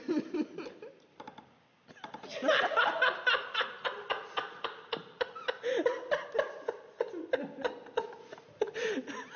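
Hand-held butterfly can opener clamped on a tin can, clicking sharply about three times a second as it is worked, from about two seconds in, mixed with a woman's giggling and laughter.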